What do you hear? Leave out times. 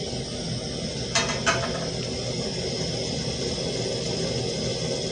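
Pan of boiled milk on a gas stove as fried omena is tipped in and stirred: a steady low hiss.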